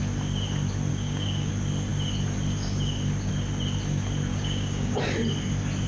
Khrongkan Thanon Nai Mu Ban Mai Ngae Rd, Tambon Chong Kham, Amphoe Mueang Mae Hong Son, Chang Wat Ma - Atmo Resort Mae Hong So
Morning atmosphere in the woods near Mae Hong Son. Not much happening.